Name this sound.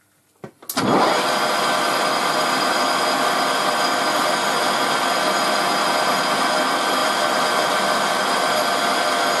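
lathe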